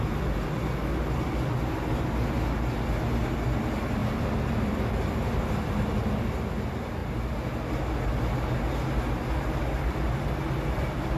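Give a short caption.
Steady low mechanical rumble with a faint hum, unbroken and even in level, like machinery or fans running.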